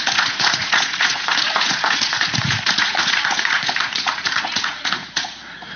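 Congregation clapping, a dense patter of many hands, dying away about five seconds in.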